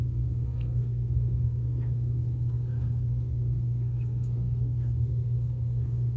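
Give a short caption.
Steady low hum with rumble underneath, unchanging throughout.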